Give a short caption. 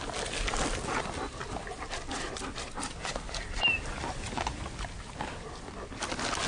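A dog panting.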